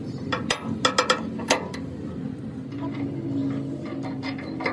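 Sharp metallic clicks and taps as a steel pin is fitted by hand into a tractor's axle beam: about six loud clicks in the first two seconds, then fainter, scattered ticks.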